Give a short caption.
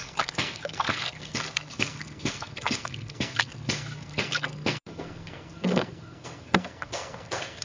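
Hands washing a batch of small fish in a plastic basin of water: repeated splashing and sloshing, with a quieter stretch before the splashing starts.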